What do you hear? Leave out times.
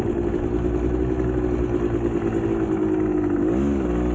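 GasGas two-stroke enduro motorcycle engine running under load while being ridden. The revs climb and drop several times.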